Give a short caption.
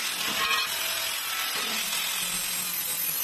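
Angle grinder with a thin cutting disc slicing through 202 stainless steel sheet, a steady, high-pitched grinding as the disc cuts out a square panel.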